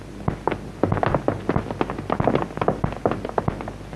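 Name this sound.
footsteps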